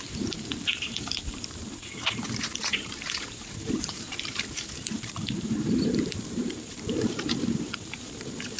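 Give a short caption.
A flock of common grackles feeding at a ground feeder: a few sharp, short clicks.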